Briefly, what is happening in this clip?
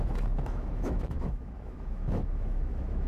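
A vehicle driving over a rough dirt track, its engine and wind rumbling with several sharp knocks and jolts.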